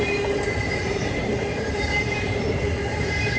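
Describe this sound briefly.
Freight train cars rolling past with a continuous low rumble, and wheels squealing on the rail in steady high tones.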